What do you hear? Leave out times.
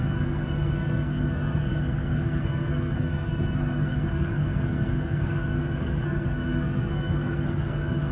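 Boeing 737-700's CFM56-7B jet engines at idle thrust during taxi, heard from inside the cabin over the wing: a steady hum and rumble with several steady whining tones above it.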